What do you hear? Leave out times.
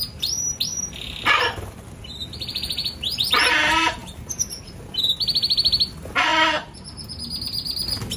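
Canaries singing.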